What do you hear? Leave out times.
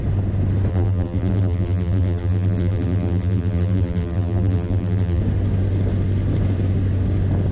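Motorcycle engine running steadily at cruising speed, with wind and road noise from riding.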